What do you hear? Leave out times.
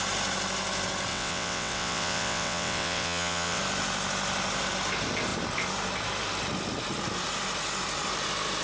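John Deere 410C backhoe loader's 4.5-litre four-cylinder diesel engine running steadily, its note stepping up and down in pitch several times.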